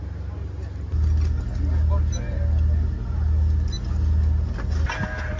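Low rumble of an idling engine, swelling and fading about once a second; it starts abruptly about a second in and drops away near the end.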